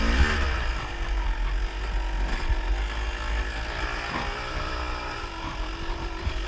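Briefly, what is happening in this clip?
Yamaha YZ250 two-stroke dirt bike engine revving up and down over and over as the bike is ridden hard along a dirt trail, with low wind rumble and sharp knocks and rattles from the bike over bumps.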